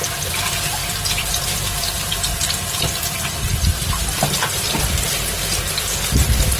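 Food frying in oil in a pan: a light, steady sizzle with scattered crackles, and a few low knocks of handling about halfway through.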